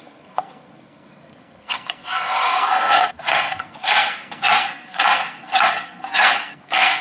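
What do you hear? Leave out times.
Chef's knife cutting vegetables on a cutting board: a few slow slicing strokes through an onion.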